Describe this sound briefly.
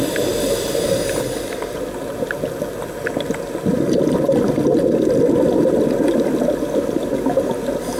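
Scuba diver breathing through a regulator underwater.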